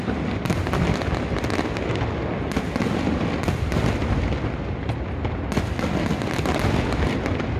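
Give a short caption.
Aerial fireworks display: a continuous barrage of shell bursts, many sharp bangs overlapping into a rumble with crackle, without let-up.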